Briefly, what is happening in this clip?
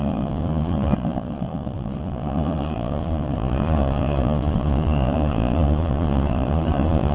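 CSX freight train's autorack cars rolling past at speed: a steady, loud rumble of steel wheels on the rails, with irregular clacks as wheels cross rail joints.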